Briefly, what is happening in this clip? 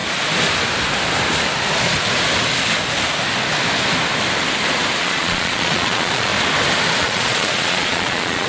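Ocean waves breaking and washing ashore.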